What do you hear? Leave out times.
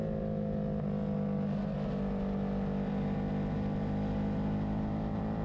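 Engine of a track-day vehicle at speed, heard onboard.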